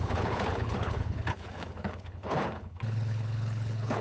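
Vehicle engines running with a steady low hum, with several rustling bursts over the first three seconds; about three seconds in the hum shifts to a slightly higher, steadier tone.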